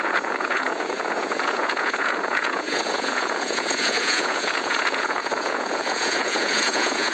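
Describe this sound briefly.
Steady drone of a moving motor vehicle, engine and road noise running evenly.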